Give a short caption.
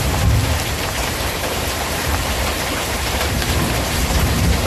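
Steady rain falling throughout.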